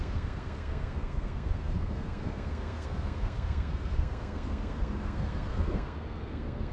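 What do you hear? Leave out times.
Wind buffeting the microphone in uneven gusts with a low rumble, over the steady wash of sea waves on a rocky lava shore.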